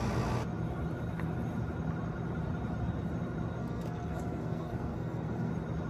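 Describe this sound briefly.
Steady mechanical hum of a running industrial refrigeration chiller, with several held tones over a hiss.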